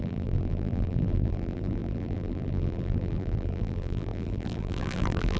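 Low rumble of wind on the microphone, then, about four seconds in, water splashing and sloshing as a gold pan is swirled and tipped in a shallow river.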